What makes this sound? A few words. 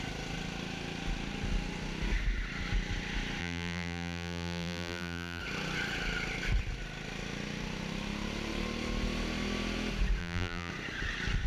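go-kart engine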